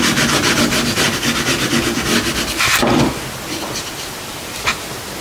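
Tip of a liquid glue bottle scraping along a cardstock flap as glue is drawn on, a faint scratchy rubbing. A single knock comes about two and a half seconds in, then fingertips rub faintly over the paper, spreading the glue.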